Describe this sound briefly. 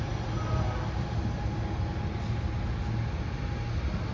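Amtrak Pacific Surfliner passenger train with a Siemens Charger diesel-electric locomotive moving away along the track: a steady low rumble with a held whine over it, slowly getting fainter.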